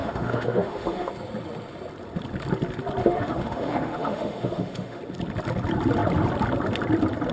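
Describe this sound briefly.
Scuba regulator breathing underwater.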